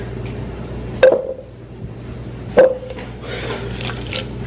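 Carbonated energy drink poured from an aluminium can into a plastic tumbler, fizzing, with two sharp clinks with a short ring about a second and a half apart before the fizz grows near the end.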